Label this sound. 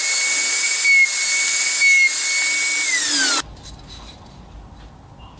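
router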